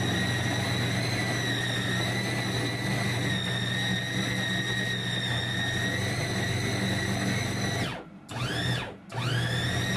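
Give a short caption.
Small electric food chopper (press-down mini blender) running with a steady high motor whine as it grinds raw fish, eggs and flakes into a paste.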